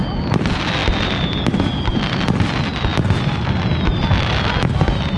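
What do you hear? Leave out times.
A continuous barrage of aerial firework shells launching and bursting in quick succession, with sharp bangs throughout. Whistles falling in pitch sound again and again over the bursts.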